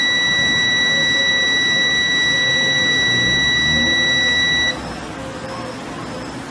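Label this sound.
multimeter beeper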